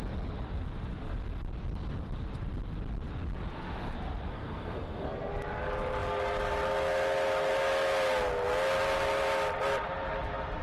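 Steam locomotive whistle sounding one long blast, starting about four and a half seconds in and lasting about five seconds, with a brief dip in pitch near the end. A steady low rumble runs underneath.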